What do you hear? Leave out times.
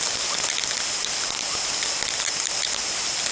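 Scattered clicks, taps and clatter of hand tools and small metal parts handled on a wooden workbench while a clothes iron is taken apart for scrap.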